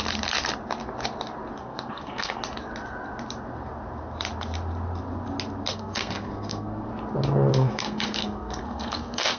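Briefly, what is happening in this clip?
Foil trading-card pack crinkling as it is handled and torn open.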